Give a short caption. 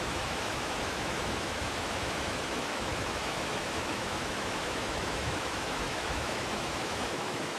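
Thermal spring water running and splashing over rocks in a small cascade, a steady rushing.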